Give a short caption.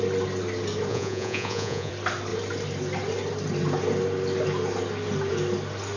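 Reef aquarium's circulating water trickling and splashing steadily over a constant low hum.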